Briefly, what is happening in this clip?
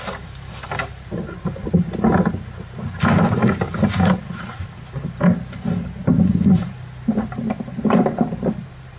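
Irregular knocks, taps and handling noises from manual work.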